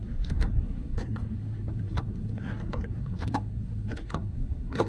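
A boat engine running steadily with a low, even hum, with scattered light clicks and knocks over it.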